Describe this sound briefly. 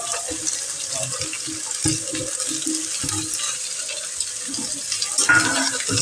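Sliced onions and garlic dropped into hot oil in a metal kadhai.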